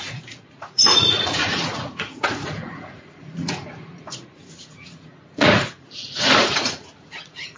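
A series of knocks, clicks and scrapes, with a scraping sound about a second in and a sharp, loud knock a little before six seconds.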